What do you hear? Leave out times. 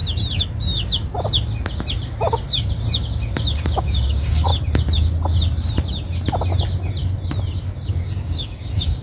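Chickens clucking now and then over continuous, rapid high-pitched chirping, with a steady low hum underneath.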